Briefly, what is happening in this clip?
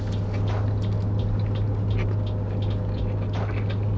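Steady low hum of a running car heard from inside the cabin, with small scattered mouth clicks and smacks of people chewing sandwiches.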